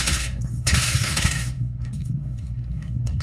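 Coins clinking and rattling on a glass display counter in two bursts, the second longer, in the first couple of seconds, then a few light clicks, over a low steady hum.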